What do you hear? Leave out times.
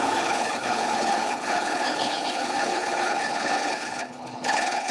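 A turning tool cutting into a spinning areca palm root blank on a wood lathe: a continuous rough scraping, with the lathe running underneath.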